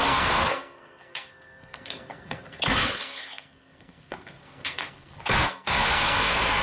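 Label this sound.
impact driver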